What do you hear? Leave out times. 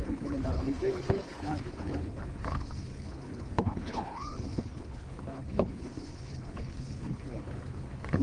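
Sailboat under spinnaker moving through the water: steady wind and water noise, with frequent short knocks and thumps from the deck and rigging.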